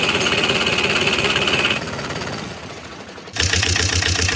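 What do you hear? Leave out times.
Tractor engine sounds from three recordings spliced together. First a steady low running.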